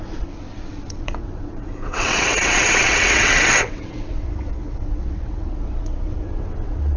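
A vape draw on a Tsunami dripper with 0.5-ohm coils firing at 50 watts: a steady hiss of air and sizzling coil for nearly two seconds, cutting off sharply, followed by a soft, low breath out.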